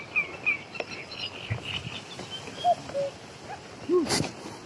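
Common cuckoo calling once about three seconds in, a two-note 'cu-ckoo' falling in pitch, over high chirping of small birds. A low arched call sounds at the start and again about four seconds in, and there is a short sharp click soon after.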